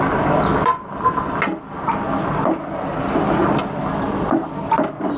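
A spatula knocking and scraping against a non-stick frying pan as chapati strips are mixed into sauce: a handful of sharp clicks, unevenly spaced. A steady hiss stops about half a second in.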